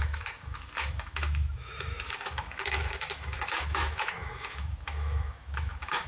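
Scissors snipping at twist ties on a clear plastic packaging tray, with the tray being handled: faint, irregular clicks and crackles.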